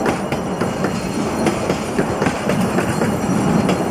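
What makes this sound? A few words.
steam train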